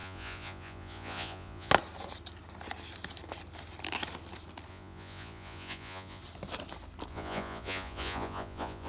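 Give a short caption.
Cardboard and paper packaging of a smartphone box crinkling and rustling as the inner tray and paper inserts are handled, with irregular sharp clicks and taps.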